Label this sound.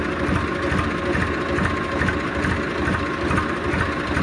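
tractor engine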